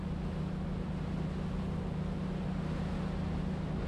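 Yamaha 425 hp V8 outboard on a rigid inflatable boat running steadily under way: an even engine drone under a broad rush of wind and water noise.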